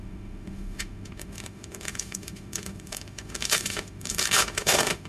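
Trading cards and their packaging being handled: faint scattered clicks at first, then louder crinkling and ripping from about three and a half seconds in, the sharpest rip just before five seconds.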